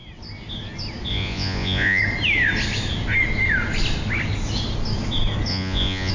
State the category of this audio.
Soundscapes > Nature